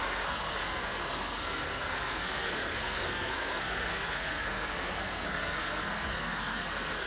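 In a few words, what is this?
steam locomotive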